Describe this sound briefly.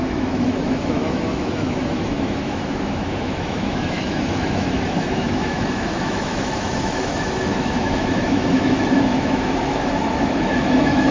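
VR Pendolino (Sm3) electric tilting train moving along the platform.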